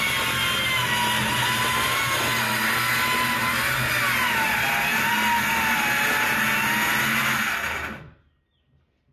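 Corded circular saw running and cutting through a plywood sheet as it is pushed along a track rail: a loud steady motor whine that wavers up and down in pitch over the noise of the blade in the wood. It cuts off suddenly about eight seconds in.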